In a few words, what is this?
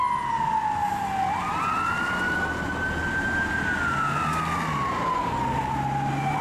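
fire engine siren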